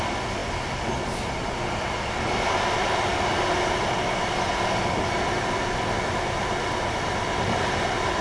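Steady running noise heard inside the passenger cabin of a Pesa 218Mc diesel train travelling at speed: the drone of the diesel engine and the wheels on the rails, with a steady hum.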